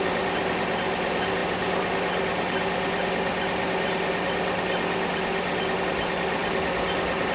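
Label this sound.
machinery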